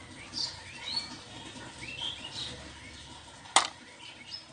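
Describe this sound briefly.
Small hard-plastic toys clicking and knocking now and then as they are handled over a plastic basket.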